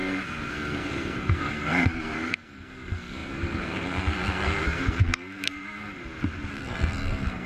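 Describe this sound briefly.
250 cc motocross bike engine revving hard under race throttle, its pitch climbing and dropping again and again through the gears, with wind rush on the microphone.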